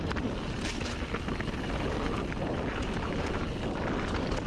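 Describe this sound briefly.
Wind rumbling over an action camera's microphone as a Norco Sight A2 mountain bike rides a rough trail, with tyre noise and many sharp clicks and rattles from the bike.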